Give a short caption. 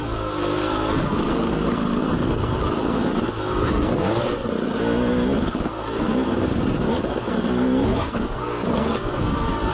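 KTM 300 two-stroke dirt bike engine being ridden, revving up and dropping off again and again as the throttle is worked.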